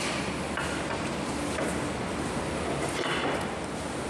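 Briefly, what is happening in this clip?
Scattered knocks and clinks of a metal handlebar stem being handled and set into its mount on a self-balancing scooter, over a steady background hum.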